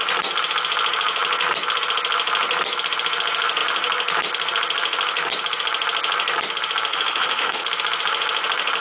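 Homemade model six-cycle hit-and-miss gas engine with a flyball governor running: a fast, even mechanical clatter, broken by a sharp pop about once every second or so as it fires.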